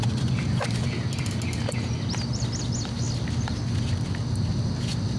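Light clicks and taps as a hand pump is screwed onto a plastic gear-oil bottle, the sharpest about half a second in, over a steady low hum. A bird chirps a quick run of about five short rising notes about halfway through.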